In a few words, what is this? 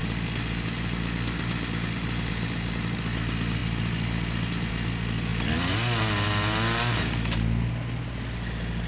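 chainsaw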